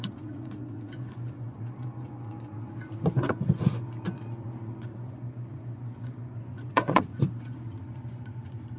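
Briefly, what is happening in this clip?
Scattered clicks and light knocks of hands handling fiber cable at a fiber optic splice closure. A steady low mechanical hum runs underneath throughout.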